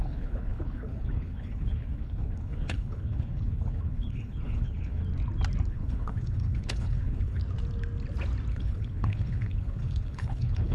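Water lapping and trickling against a fishing boat's hull, over a steady low rumble, with a few sharp clicks scattered through.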